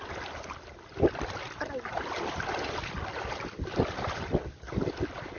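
Wind buffeting the microphone in repeated low thumps, over the wash of shallow seawater stirred up by people wading through it.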